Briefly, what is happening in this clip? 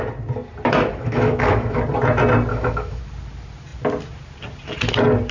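Small metal parts clinking and knocking by hand: threaded studs being screwed into a steel fuel-sending-unit mounting plate, and the plate and gasket being handled on an aluminium fuel cell.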